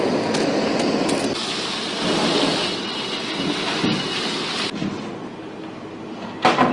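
Kitchen tap water running into a stainless steel pan while rice is washed by hand, a steady hiss that cuts off sharply about four and a half seconds in. A short clatter of knocks comes near the end.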